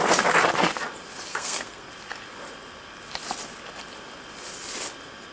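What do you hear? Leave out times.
Mountain bike descending a steep dirt trail: knobby tyres crunching and scraping over loose earth and roots, with a few knocks from the bike.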